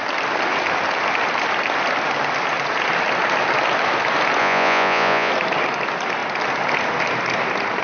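Audience applauding, a steady dense clapping that holds at an even level.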